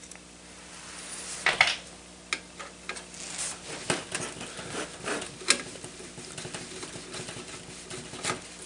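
A mounting screw being driven into the side of an optical drive through the metal 5.25-inch drive bay of a PC case: irregular light metal clicks and scrapes, with a louder knock about one and a half seconds in.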